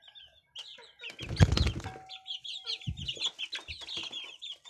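Chickens and chicks calling, with a rapid run of high, short peeps, and a burst of wing flapping about one and a half seconds in.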